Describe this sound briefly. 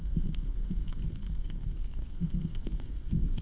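Underwater sound through a camera housing: a steady low rumble of moving water with many scattered crackling clicks.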